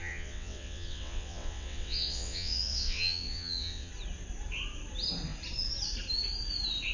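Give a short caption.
Forest birds calling, many short chirps and down-slurred whistles repeating over one another, above a steady high-pitched hum.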